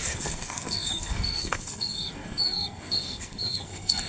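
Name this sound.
animal call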